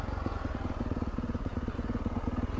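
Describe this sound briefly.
2022 Yamaha YZ450F's 450 cc single-cylinder four-stroke engine running under a trail rider's throttle.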